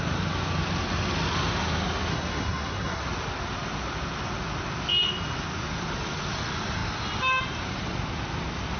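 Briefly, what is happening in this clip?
Mixed road traffic at a busy city junction: a steady rumble of car, motorcycle, scooter and auto-rickshaw engines and tyres passing.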